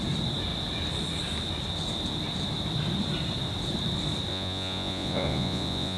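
Insect chorus trilling steadily on one high pitch, over a low, uneven background rumble.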